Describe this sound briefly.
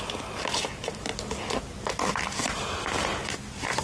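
Origami paper being folded and creased by hand: scattered crisp crinkles, rustles and sharp paper snaps as folds are pressed flat.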